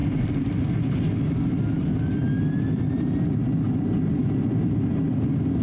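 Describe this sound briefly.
Cabin noise inside a Boeing 767-300 taxiing: a steady low rumble from the jet engines at idle and the rolling of the airliner.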